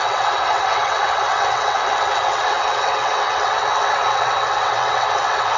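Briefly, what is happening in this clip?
Model diesel locomotives pulling a long train along a model railroad layout: a steady rattle and hum of motors and wheels on the track.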